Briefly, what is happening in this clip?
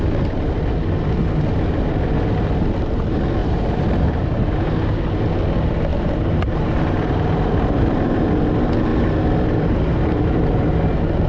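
Off-road motorcycle engine running steadily while riding a dirt track, its pitch staying fairly even throughout.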